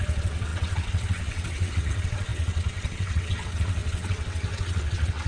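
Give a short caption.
A motor running steadily, a low hum with a fast, even pulsing.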